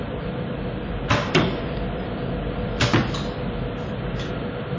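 Steady hum of a hand-held hot-air tool's blower running. Over it come pairs of sharp clicks, about every second and a half.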